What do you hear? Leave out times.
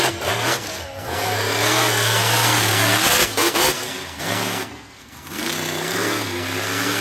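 Monster truck engine revving hard in repeated surges, its pitch climbing and falling as the truck drives the dirt course, with several sudden cut-offs where the throttle is lifted.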